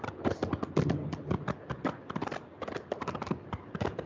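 Rapid, irregular clicking, about eight to ten sharp clicks a second, like keys being tapped.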